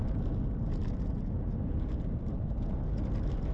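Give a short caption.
Steady wind rumble on a handlebar-mounted action camera's microphone over bicycle tyre and road noise.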